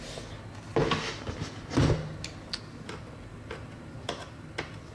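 A Dell Inspiron laptop is set down on a desk with two loud knocks about a second apart. A few small sharp ticks follow as a small Phillips screwdriver works the screws on its underside.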